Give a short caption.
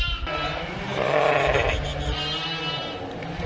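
A flock of sheep bleating, about eight calls one after another at different pitches, from several animals.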